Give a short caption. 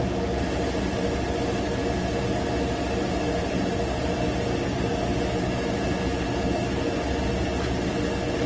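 Bosch Serie 6 front-loading washing machine spinning a single jumper on the wool cycle: a steady motor and drum hum with a faint whine.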